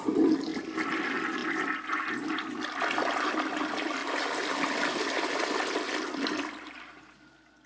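A toilet flushing: a short clunk, then a loud rush of swirling water that drains away and fades out near the end.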